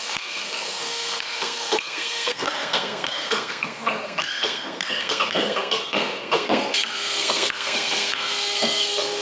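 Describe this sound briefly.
Wooden mallet striking a wood-carving chisel into a log.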